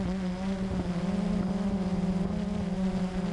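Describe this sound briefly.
Blade quadcopter's electric motors and propellers heard from the drone's own onboard camera: a steady hum with a slightly wavering pitch.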